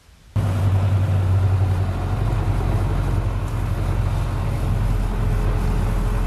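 A vehicle's engine running steadily as it drives, heard from inside the cab, with a strong low hum. It starts abruptly about half a second in.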